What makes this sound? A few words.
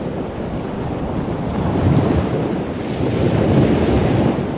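ocean waves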